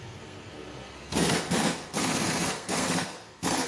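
Pneumatic impact wrench rattling in short bursts: about five bursts starting a little over a second in, each under a second long with brief gaps between.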